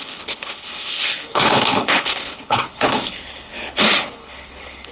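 A clock radio's plastic case and its parts being handled and set down on a workbench: rustling with three sharp knocks, the loudest about one and a half seconds in.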